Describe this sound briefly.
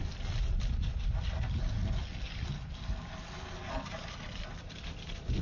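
Water from the wash-bay hose gushing and splashing, with heavy wind buffeting the microphone.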